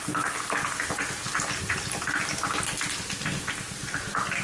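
Hot oil sizzling as bhatura dough deep-fries in a pan, with many small irregular crackles and pops.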